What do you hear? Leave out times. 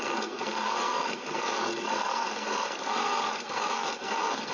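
Industrial sewing machine stitching in short start-stop runs.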